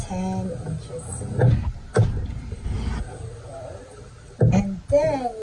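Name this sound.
scoring board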